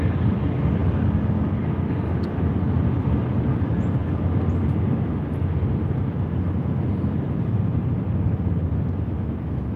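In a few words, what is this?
engine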